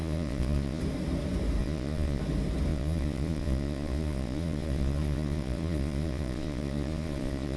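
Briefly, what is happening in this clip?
Cabin noise of a Boeing 737-700 taxiing: a steady low rumble from its CFM56-7B turbofans at taxi power and the wheels rolling on the taxiway, heard from inside the cabin.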